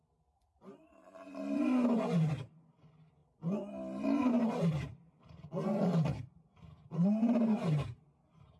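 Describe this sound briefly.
Male lion roaring: a handful of long, deep roars that grow shorter.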